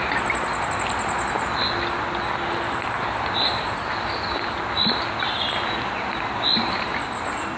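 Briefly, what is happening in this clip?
Small birds calling and singing over a faint steady outdoor hiss.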